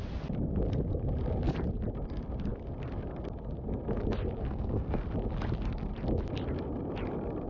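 Storm wind buffeting the microphone of a GoPro mounted on a Jeep's roof: a steady low rumbling noise with irregular sharp ticks scattered through it.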